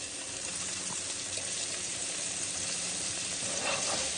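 Flour-dredged chicken pieces deep-frying in hot oil in a shallow metal pan: a steady sizzling hiss, with a few sharper crackles near the end.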